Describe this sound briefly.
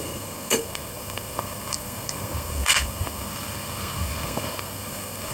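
A few light, sharp clicks of a screwdriver and small screws against the opened Shimano E8000 e-bike motor casing as screws are undone.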